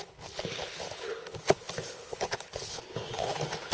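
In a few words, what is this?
handling noise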